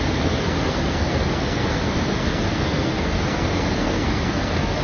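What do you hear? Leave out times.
Muddy floodwater of a river in spate rushing over rocks and spilling over a wall: a loud, steady, unbroken rush of water.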